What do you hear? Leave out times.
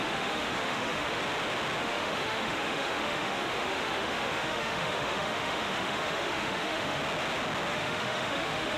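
Radio-controlled Tiger Moth model biplane in flight, its motor and the rushing air picked up by a camera mounted on the plane. The noise is loud and steady.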